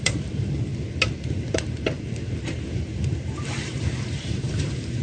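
Wood fire burning, crackling with a few sharp pops over a low, steady rush of flames. Around four seconds in there is a brief rustle as sticks are added to the fire.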